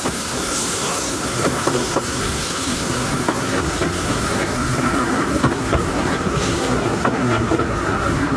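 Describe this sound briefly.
Narrow-gauge steam locomotive hissing steam.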